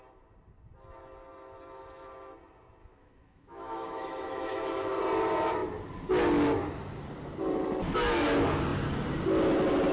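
Passenger locomotive's air horn sounding a series of blasts, faint at first, then much louder from about three and a half seconds in with a long blast, a short one and more long ones, over the rising noise of the train running by.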